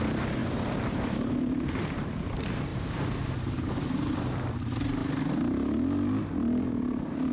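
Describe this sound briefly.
Husqvarna TE510 dirt bike's single-cylinder four-stroke engine running hard on a trail ride, its pitch rising and falling as the throttle opens and closes.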